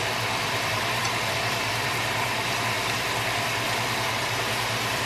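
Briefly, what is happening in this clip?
Food sizzling while it is stir-fried in a nonstick pan on a gas stove: a steady hiss, with a steady low hum underneath.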